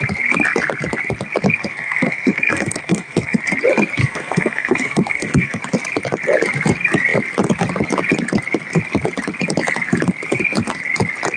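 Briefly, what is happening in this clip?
A chorus of frogs calling steadily, a continuous pulsing trill, over a dense crackle.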